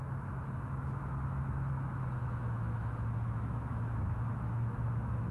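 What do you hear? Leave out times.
Steady rumble of road traffic with a low engine hum that shifts in pitch now and then.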